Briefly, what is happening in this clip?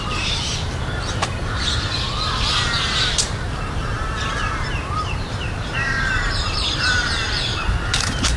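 A crowd of birds calling over one another without pause, with many short rising-and-falling calls and quick runs of repeated notes. An occasional sharp click cuts through.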